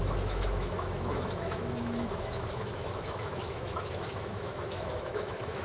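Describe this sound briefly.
Steady rushing, trickling noise like running water.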